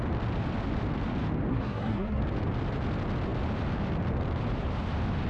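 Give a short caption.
Loud, steady rush of wind buffeting the microphone during wingsuit flight.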